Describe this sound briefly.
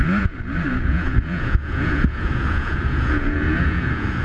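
Motocross bike engine at race pace, its revs rising and falling as the rider accelerates and shifts. Frequent short knocks from the bike crossing the bumpy dirt track run through it.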